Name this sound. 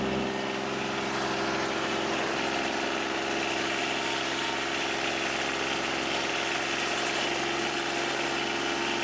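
utility vehicle engine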